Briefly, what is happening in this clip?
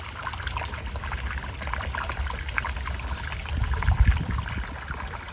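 A small stream trickling and running steadily. Low gusts of wind hit the microphone a few times.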